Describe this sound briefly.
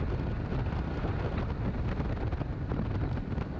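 Vehicle engine running steadily while riding along a gravel road, with wind buffeting the microphone.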